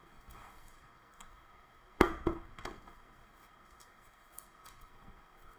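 Hands handling trading cards and a hard plastic card holder on a table: light rustling and small clicks, with a quick run of three sharp plastic clicks about two and a half seconds in.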